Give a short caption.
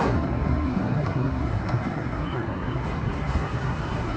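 Steady rumble of an MRT train at an underground station platform.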